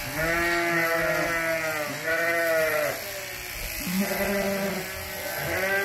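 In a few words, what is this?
sheep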